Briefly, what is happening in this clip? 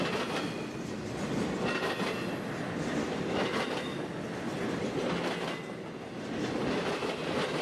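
Intermodal freight train cars rolling past, their wheels clicking over rail joints in a steady, repeating rhythm, with faint high wheel squeal at times.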